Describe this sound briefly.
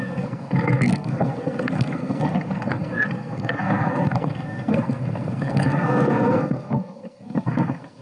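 Mountain bike riding along a dirt trail: tyres rolling and crunching over the ground, with the bike rattling and knocking over bumps. The noise is broken.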